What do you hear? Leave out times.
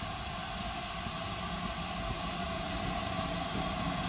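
GWR 2800-class 2-8-0 steam locomotive 2857 approaching along the line, its running noise and a steady hiss growing steadily louder as it draws closer.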